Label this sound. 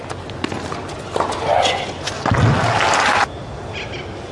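tennis racket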